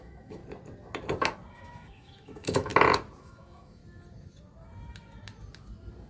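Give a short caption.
Small clicks and knocks of metal ball bearings and washers being handled and fitted onto bolts in a plywood blade-guide block.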